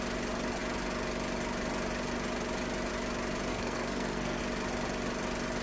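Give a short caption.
A steady buzzing drone with a constant low hum, unchanging in level or pitch.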